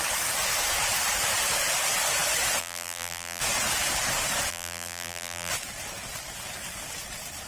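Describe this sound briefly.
A paste sizzling loudly in hot oil in a steel kadai.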